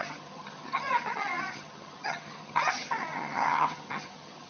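Shih Tzu puppy grunting in several short bursts, some of them sliding down in pitch.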